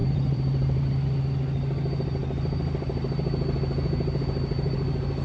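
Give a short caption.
Light helicopter in steady cruise heard from inside the cabin: a loud, even low drone of engine and rotor, with a thin steady high whine above it.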